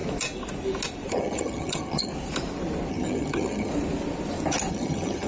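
Sheet-metal bracket on a computer's metal chassis clicking and tapping as it is handled and pressed into place: about six sharp, scattered clicks, the loudest just under half a second in.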